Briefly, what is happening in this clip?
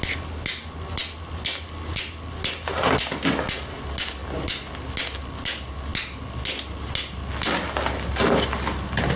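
A hand-forged steel striker, made from an old file, struck repeatedly against a piece of flint.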